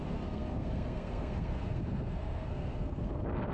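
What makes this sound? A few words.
motorcycle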